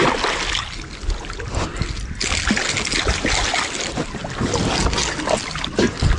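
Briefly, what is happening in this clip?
Water splashing and sloshing beside a small fibreglass boat as a hooked fish is fought and brought in.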